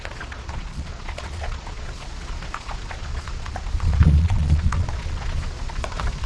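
Thick snow foam crackling and fizzing as its bubbles pop and it drips down a box truck's sides, a scatter of small ticks. Wind buffets the microphone, most strongly about four seconds in.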